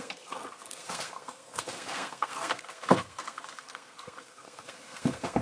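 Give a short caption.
Wooden boards being handled and shifted, with rustling and scraping and a run of knocks as the planks bump together.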